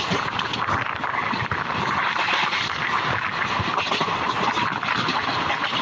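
Passenger train coach running at speed, heard from the open doorway: a steady rush of wind on the microphone over the rumble and clatter of wheels on the rails.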